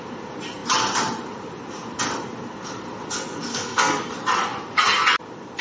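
Metal mould frame and hoist gear of a rock-and-roll rotational moulding machine being worked with poles: a series of short scraping, clanking bursts at irregular intervals, the loudest about four and a half seconds in, over a steady low machine hum.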